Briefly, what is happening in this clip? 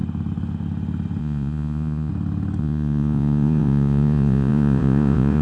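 Motorcycle engine running on the road.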